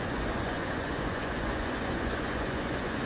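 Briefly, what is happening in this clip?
Stream water pouring over a low weir, a steady rushing that does not change.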